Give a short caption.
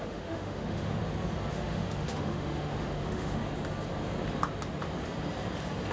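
Steady low mechanical hum of shop machinery.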